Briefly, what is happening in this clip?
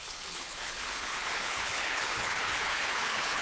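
Concert hall audience applauding after an orchestral piece.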